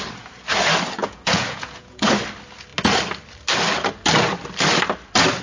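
Hoe scraping and chopping through stiff, low-slump concrete with added stone in a metal wheelbarrow, a gritty scrape about one and a half times a second as the mix is worked back and forth.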